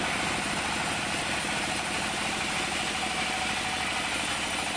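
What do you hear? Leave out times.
Engine-driven band sawmill running steadily while its blade rips teak planks lengthwise. A continuous machine drone sits under a high sawing hiss that swells and eases a few times as boards are pushed through the blade.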